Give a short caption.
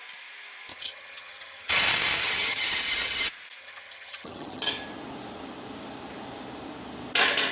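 Welding arc tacking a steel tab onto square steel tube.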